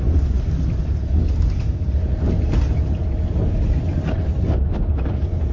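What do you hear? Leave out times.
Steady low road rumble of a vehicle travelling at motorway speed, heard from inside the cabin, with a faint steady whine over it.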